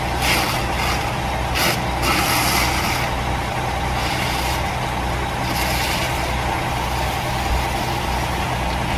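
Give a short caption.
Fire truck's diesel engine running steadily, driving the pump that feeds the charged hose lines.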